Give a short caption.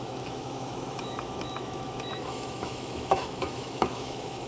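Diced onions sizzling in hot sesame oil in a frying pan while a wooden spoon stirs them, tapping and scraping the pan in frequent sharp clicks over a steady hiss.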